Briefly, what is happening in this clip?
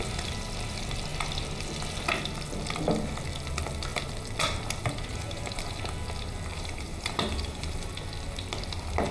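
An egg frying in hot oil in a pan, with a steady sizzle. A few sharp clicks stand out, spread through the sizzle.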